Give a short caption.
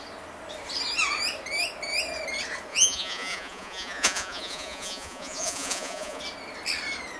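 Small songbirds chirping and twittering in short quick calls.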